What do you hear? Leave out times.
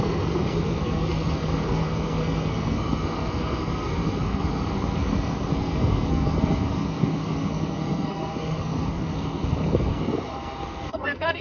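John Deere S770 combine harvester running while cutting wheat with its MacDon FlexDraper header.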